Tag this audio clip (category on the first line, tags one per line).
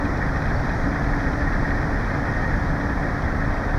Soundscapes > Nature
data-to-sound
nature
raspberry-pi
soundscape
alice-holt-forest
modified-soundscape
Dendrophone
weather-data
sound-installation
phenological-recording
field-recording
natural-soundscape
artistic-intervention